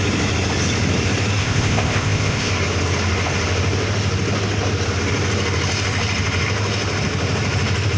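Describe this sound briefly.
Tezgam Express passenger train running along the track, heard from an open coach doorway: a steady low rumble of the train and its wheels on the rails.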